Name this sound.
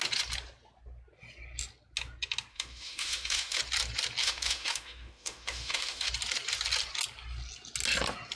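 screwdriver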